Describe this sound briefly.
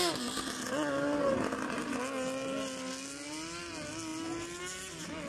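Race car engine running hard through a slalom, its note rising and falling repeatedly as the driver accelerates and lifts between bends.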